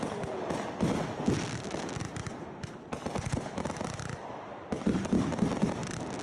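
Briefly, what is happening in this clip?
Aerial fireworks going off in quick succession: a dense run of bangs and crackling.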